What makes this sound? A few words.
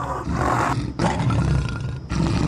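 lion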